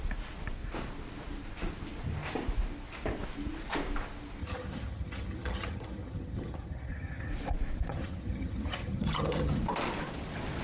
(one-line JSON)
{"title": "Poschiavo, Eintritt in die Kirche", "date": "2011-07-17 15:10:00", "description": "Regen Regen Eintritt Kirche Ruhe", "latitude": "46.33", "longitude": "10.06", "altitude": "1015", "timezone": "Europe/Zurich"}